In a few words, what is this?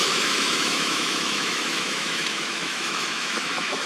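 background noise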